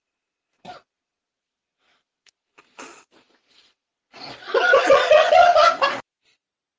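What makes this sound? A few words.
laughter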